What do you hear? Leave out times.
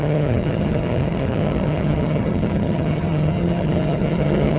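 Big truck engine running steadily with a low hum, slowly getting louder.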